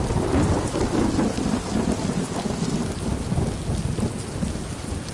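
Thunderstorm: steady heavy rain with a low rolling rumble of thunder, strongest in the first couple of seconds and slowly easing.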